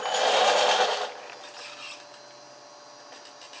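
A burst of fast metallic rattling lasting about a second, from work on the mower deck's belt and pulley hardware, then a faint steady hum.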